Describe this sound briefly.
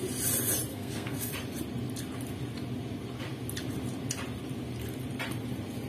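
Eating noises from a bowl of bakso noodle soup.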